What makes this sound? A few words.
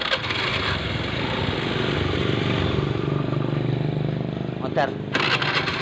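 scooter engine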